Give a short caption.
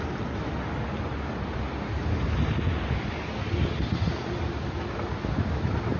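Street traffic rumbling past on a busy boulevard, with wind buffeting the microphone.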